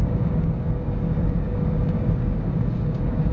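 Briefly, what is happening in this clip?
Steady cabin noise inside an Airbus A320-200 in flight on its approach: a low, even rumble of engines and airflow, with a constant hum held at one pitch throughout.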